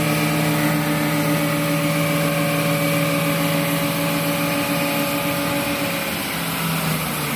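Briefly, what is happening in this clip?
1975 Chevrolet Caprice's 454 big-block V8 held at high, steady revs during a long burnout, the rear wheel spinning.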